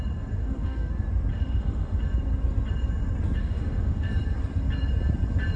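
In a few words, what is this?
train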